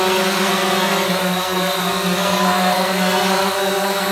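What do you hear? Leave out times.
Hobbyking Quanum Nova (Cheerson CX-20) quadcopter's brushless motors and propellers buzzing steadily as it hovers and manoeuvres, the pitch wavering slightly up and down with the throttle.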